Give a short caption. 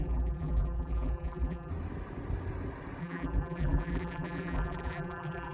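Car engine and tyre noise heard from inside the cabin while driving: a steady low hum over road rumble.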